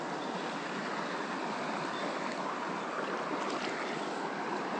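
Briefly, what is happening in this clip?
Steady rush of a river's current flowing over stones, an even wash of water noise that does not change.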